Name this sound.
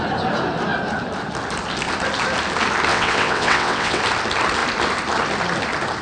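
applause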